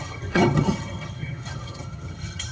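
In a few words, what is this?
kitchenware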